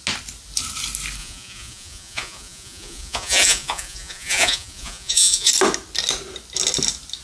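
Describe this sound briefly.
Irregular clicks, taps and short rattles of small hard plastic and glass objects being handled: a plastic slime tub, a plastic bottle charm and tiny vials of beads and glitter knocking together and against a glass bowl.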